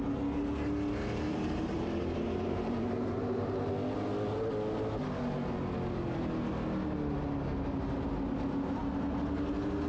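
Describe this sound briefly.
Street stock race car's engine heard from inside the cockpit at racing speed.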